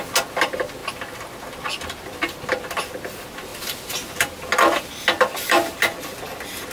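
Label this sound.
tool handling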